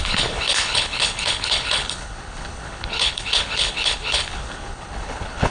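Tokyo Marui SCAR airsoft rifle fired in rapid semi-automatic shots, each a sharp crack: a string of about ten at roughly four or five a second, a pause of about a second, then about six more.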